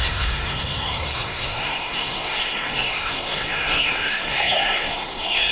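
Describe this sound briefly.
Forest birds singing, many short chirps and whistles overlapping.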